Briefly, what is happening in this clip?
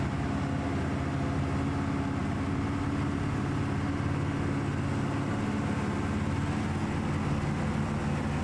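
Heavy diesel engine of a Nissan Diesel dump truck pulling steadily at low speed up a steep grade, with a steady low drone throughout.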